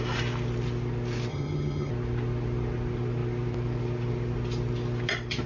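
Plastic cling wrap crinkling as it is peeled off a kabocha squash, then a knife cutting through the squash with one sharp click about five seconds in, over a steady electrical hum.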